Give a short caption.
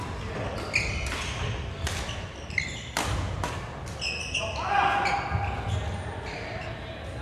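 Badminton play in a large sports hall: repeated sharp racket strikes on the shuttlecock and shoe thuds on the wooden court floor, coming irregularly.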